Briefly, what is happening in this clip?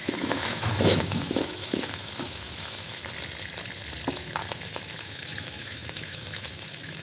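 Salted jambal roti fish frying in hot oil in a wok, with a loud, steady sizzle.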